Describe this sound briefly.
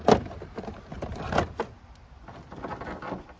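Tools and parts knocking and clattering as they are packed back into a box.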